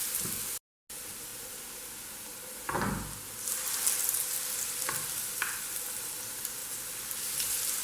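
Besan-coated potatoes deep-frying in hot oil in a pan: a steady sizzle, with a brief break in the sound about a second in. About three seconds in there is a thud, and later a few light clicks of the spoon against the pan.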